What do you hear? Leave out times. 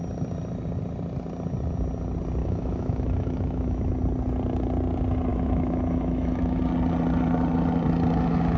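Steady low engine hum.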